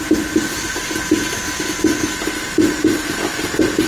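Marker pen writing on a board: short, irregular strokes, about three a second.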